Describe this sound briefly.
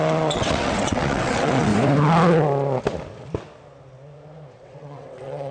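2.0-litre turbocharged four-cylinder World Rally Car engine at high revs as the car slides through a gravel corner.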